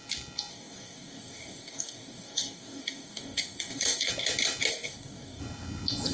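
Hands working battery cables and terminals: scattered light clicks and taps, then a quick run of about eight sharp clicks around four to five seconds in.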